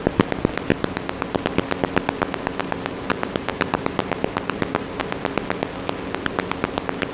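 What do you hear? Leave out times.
Crackling radio static: dense, irregular clicks over a steady low hum, the sound of an analog FPV video link recorded with interference.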